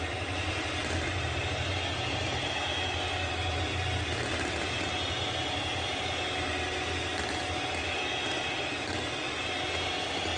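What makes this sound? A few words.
hand mixer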